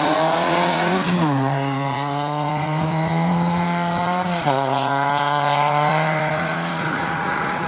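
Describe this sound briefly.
Fiat Cinquecento rally car engines accelerating hard through the gears on loose gravel stages, the pitch climbing and dropping back at each upshift. There are several separate passes, with stretches of gravel and tyre noise between them.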